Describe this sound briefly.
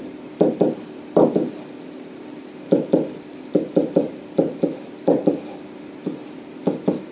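A stylus tapping and knocking against the surface of an interactive whiteboard while numbers are written on it: short knocks, often in quick pairs and threes, with short pauses between groups, over a faint steady hum.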